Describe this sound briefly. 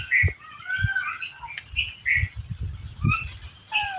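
Small birds chirping and twittering over and over, with a few soft low thumps and rustles.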